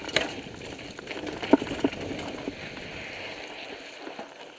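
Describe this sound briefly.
Mountain bike rolling down a rocky desert trail: tyres crunching over loose gravel and rock slabs, with the bike rattling and clattering over bumps. Frequent short knocks.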